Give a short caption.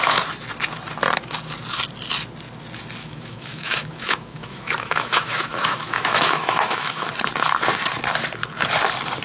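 Thin tissue paper and paper towels being torn and crumpled by hand.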